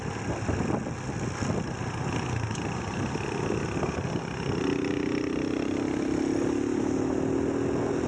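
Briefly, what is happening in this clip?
Motorcycle ride through traffic: the engine runs under heavy wind and road noise on the microphone.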